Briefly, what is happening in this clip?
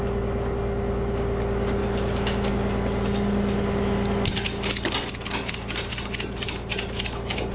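Ratchet buckle on a tow strap being cranked tight.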